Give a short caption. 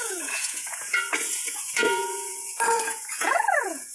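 Metal spatula scraping and clinking against an aluminium pot, stirring chopped coconut that sizzles in the hot pot.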